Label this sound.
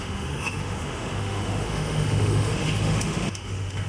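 wrench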